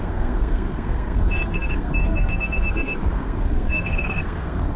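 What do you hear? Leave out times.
Metal-detecting pinpointer beeping in short bursts and rapid pulses of a high tone as it is probed in a dug hole of soil, over a steady wind rumble on the microphone.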